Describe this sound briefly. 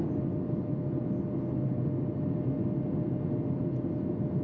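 Cabin noise inside a Boeing 737-800 on descent: the steady rush of airflow and its CFM56 engines heard from a window seat over the wing.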